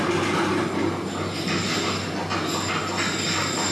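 A dog making short, soft sounds, several in quick succession from about one and a half seconds in. A low steady hum is heard at first and stops about a second in.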